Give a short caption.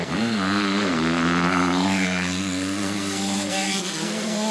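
Several motocross bikes racing on a dirt track, their engines revving up and dropping back again and again as riders accelerate, shift and ease off over the jumps, with more than one engine often heard at once.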